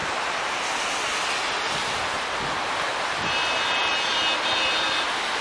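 Steady hiss of car tyres on a snowy, slushy road as traffic passes. A brief high-pitched whine joins in a little past the middle and fades about a second and a half later.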